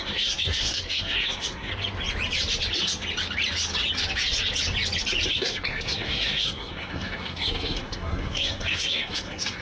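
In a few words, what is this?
budgerigar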